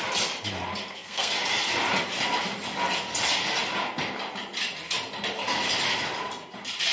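Steel lattice truss sections clanking and knocking as they are handled and fitted together: an irregular run of metallic clinks.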